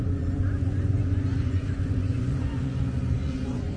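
A vehicle engine idling steadily close by, a constant low hum that neither rises nor falls.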